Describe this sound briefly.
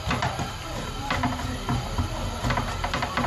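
Wooden spoon knocking and scraping against a frying pan as sliced onions and green peppers are stirred in hot oil, with a steady frying sizzle underneath.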